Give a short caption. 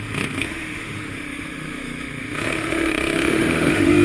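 ATV (quad) engine revving hard on a dirt track, its pitch climbing and dropping over and over as the throttle is opened and closed through the gears, with a few sharp knocks from bumps and stones.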